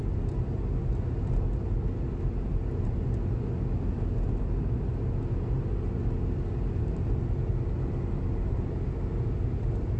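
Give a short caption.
Steady low road and engine rumble of a moving car, heard inside the cabin.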